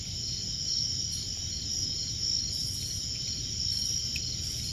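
Night insects chirping, a steady high trill with a second pulsing chirp about four times a second.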